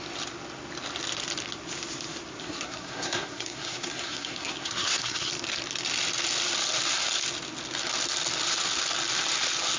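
A clear plastic bag worn over the hand as a makeshift glove, crinkling and rustling irregularly as oil dye is worked onto leather; the crinkling gets louder in the second half.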